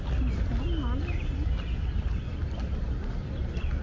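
Outdoor park ambience: a steady low rumble with short chirps of birds in the trees. A person's voice rises and falls in pitch for about a second near the start, with no clear words.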